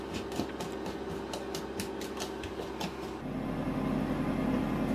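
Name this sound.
whisk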